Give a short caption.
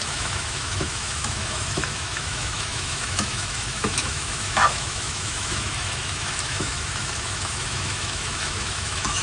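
Garlic chives, onion and carrot sizzling as they are stir-fried in a frying pan, being cooked down until the chives wilt. The turning utensil clicks and knocks against the pan at irregular moments over a steady sizzle.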